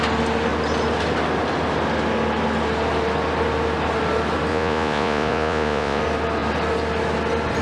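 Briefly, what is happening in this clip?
A CAT 374F long-reach demolition excavator's Cat C15 diesel engine running steadily under load with a steady whine, while its crusher jaw works the concrete floors.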